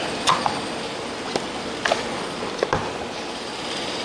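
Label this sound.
plastic housing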